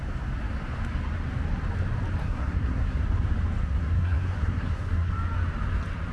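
Outdoor street ambience: a steady low rumble that swells about halfway through and then eases off.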